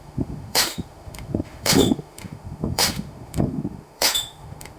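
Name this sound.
air pistol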